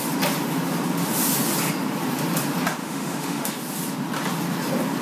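Cardboard packaging being handled and opened: a few short scrapes and rustles of the carton and its flaps, over a steady low background hum.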